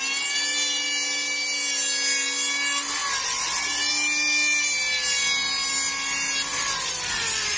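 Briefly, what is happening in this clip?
Handheld electric wood planer running and cutting along a wide board in repeated passes.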